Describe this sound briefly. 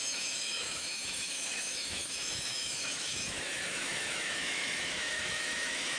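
Angle grinder with a wire brush running steadily against a metal floor drain, a scouring, rasping noise over the motor's high whine, cleaning rust and old material off the drain's rim and bowl.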